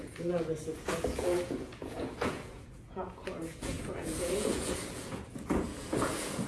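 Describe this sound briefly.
A woman's voice in short stretches in a room, mixed with rustling and knocking as things are handled and put away.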